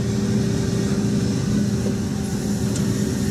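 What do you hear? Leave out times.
Steady, even drone of diesel-driven dredging machinery: a pontoon-mounted hydraulic excavator working a submerged dredge head, with water churning around it.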